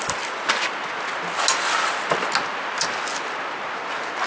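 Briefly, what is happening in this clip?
Cut birch sticks and poles knocking and clattering as they are handled and laid across a log bed frame, with rustling between the knocks.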